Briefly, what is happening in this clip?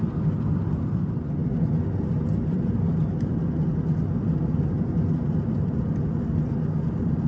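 Steady, even low rumble of an Airbus A350-1000 airliner cabin in flight: engine and airflow noise with no change in pitch.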